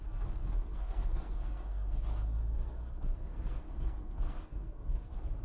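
Fiat Fiorino van driving, heard from inside the cabin: a steady low engine and road rumble with an uneven hiss over it.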